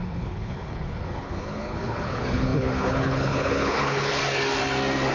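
A motor vehicle's engine running at steady revs with a steady hum, growing louder about halfway through.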